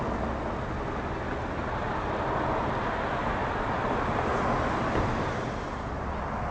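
City street traffic: a steady hum of cars at an intersection, with vehicles passing close by. It swells a little about four and a half seconds in, then eases.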